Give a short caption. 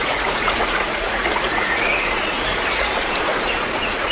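Steady flowing water like a running stream, with faint high-pitched calls on top, as a looped background track.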